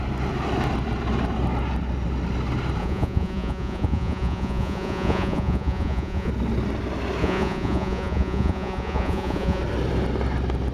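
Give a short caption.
Coast Guard helicopter's rotor beating steadily overhead, mixed with a continuous rush of wind and water from a fast-moving boat.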